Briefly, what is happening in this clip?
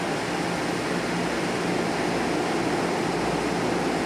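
Steady running hum and rumble of a light-rail train standing at an underground station platform with its doors open.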